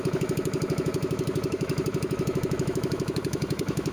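A small fishing boat's engine running steadily, a fast, even chugging that keeps the same pace throughout.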